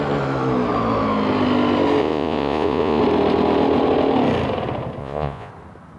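125 cc motorcycle engine running and getting louder as the bike rides up close, then shut off about four and a half seconds in. A few short clicks follow.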